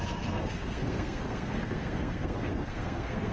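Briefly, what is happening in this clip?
Loud, steady wind noise buffeting the microphone of a camera riding on a racing road bike at speed.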